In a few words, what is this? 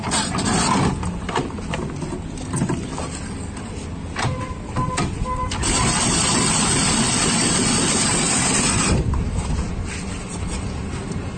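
ice shaver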